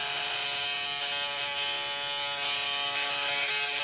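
Powered oscillating bone saw running with a steady whine as it cuts across the humeral head along the marked osteotomy line, louder for a moment near the end.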